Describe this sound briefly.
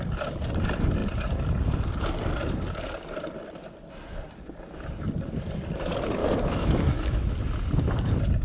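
Mountain bike rolling fast down a dirt singletrack: tyres rumbling over packed dirt and leaf litter, with frequent clicks and rattles from the bike over bumps, and wind buffeting the microphone.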